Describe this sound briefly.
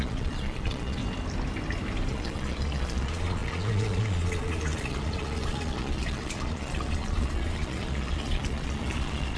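Running water trickling steadily, with many small drips scattered through it.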